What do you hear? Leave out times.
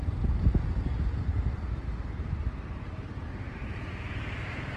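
Road and wind noise from riding a motorbike through traffic.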